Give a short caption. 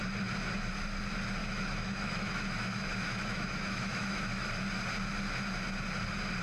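Steady wind and road noise of a VW Tiguan driving along at a constant speed, with an even low drone, picked up outside the car by a camera suction-mounted on the hood.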